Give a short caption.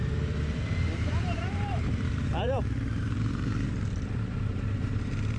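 Kawasaki Z900's inline-four engine running hard on the road, its note rising under throttle and dropping back several times, with wind rushing over the microphone.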